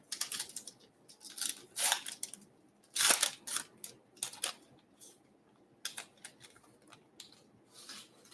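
Baseball card pack being torn open and cards handled: a series of short crinkling, rustling bursts, the loudest about three and a half seconds in.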